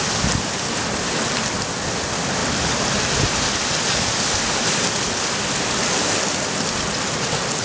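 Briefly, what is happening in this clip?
Sea surf washing against shoreline rocks, a steady rush of breaking waves, with wind buffeting the microphone.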